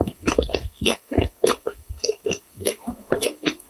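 Close-miked chewing: a person eating with the mouth closed, giving a quick, irregular run of short crunching clicks, several a second.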